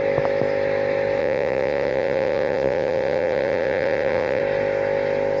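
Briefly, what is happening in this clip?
Steady electrical hum of an aquarium pump, with a hiss over it and a few faint clicks scattered through.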